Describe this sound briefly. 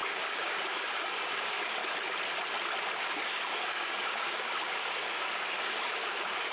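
Shallow stream water running fast over rock, a steady unbroken rushing flow with a few brief louder spots.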